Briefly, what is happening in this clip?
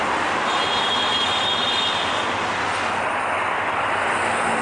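EMD GT18LA-2 diesel-electric locomotive hauling a passenger train as it approaches, with steady running noise from its engine and the train on the rails.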